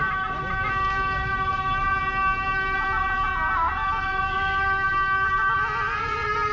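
Gyaling, the Tibetan ritual shawm, holding one long steady note with a brief wavering ornament that dips in pitch about halfway through.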